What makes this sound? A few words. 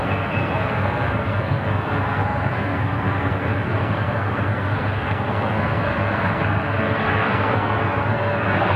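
diesel locomotive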